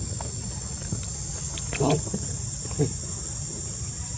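A steady, high-pitched chorus of insects, with a brief soft sound about two seconds in and another a second later.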